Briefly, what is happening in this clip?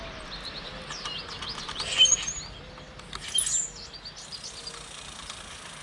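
Outdoor bird chorus: many short, high chirps and calls from small songbirds, over a low wind rumble on the microphone.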